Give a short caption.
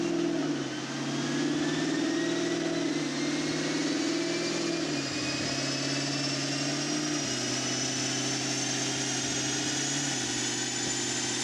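Chevrolet Camaro SS's V8 running under load on a chassis dynamometer, its exhaust note jumping in pitch several times as it shifts through the gears. A high whine rises steadily with road speed underneath.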